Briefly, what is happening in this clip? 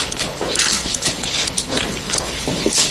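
Handcuffs being unlocked and taken off: a run of irregular light clicks and knocks, with shuffling movement.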